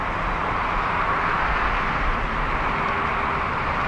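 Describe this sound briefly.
Steady traffic noise from cars passing on a nearby road.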